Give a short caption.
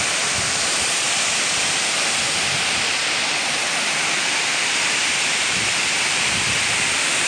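Waterfall pouring down a rock face into a plunge pool.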